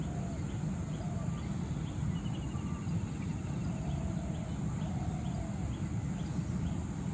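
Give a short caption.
Outdoor ambience with no speech.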